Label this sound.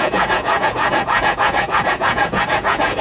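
file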